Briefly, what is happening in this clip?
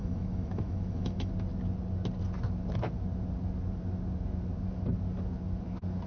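Plastic case of a small RF remote control being pried apart with a hobby knife and fingers.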